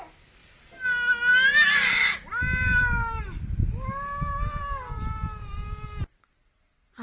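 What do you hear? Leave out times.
Domestic tabby cats caterwauling in a fight standoff.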